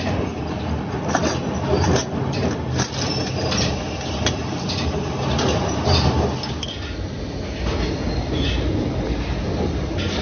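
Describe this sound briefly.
Workshop noise in a machine-building factory: a constant low background with frequent metal clinks and knocks scattered throughout.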